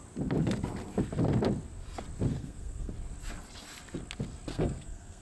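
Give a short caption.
Corrugated metal roofing panel being handled on a roof: irregular knocks, thumps and flexing rattles as the sheet is carried and set down on wooden battens.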